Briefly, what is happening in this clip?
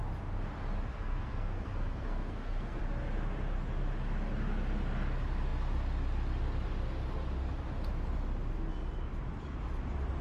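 Steady road traffic noise from passing motor vehicles, under a continuous low rumble of wind on the microphone from riding.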